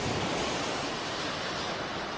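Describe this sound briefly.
Sea waves breaking and washing up and back on a stony shingle beach, swelling and fading in surges.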